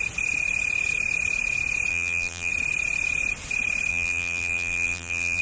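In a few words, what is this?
cricket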